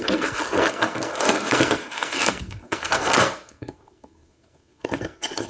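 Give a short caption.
Scissors cutting the tape seals of a cardboard toy box, with the paperboard rustling and tearing as it is handled, in short irregular bouts with pauses between.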